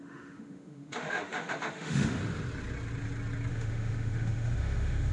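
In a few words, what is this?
car engine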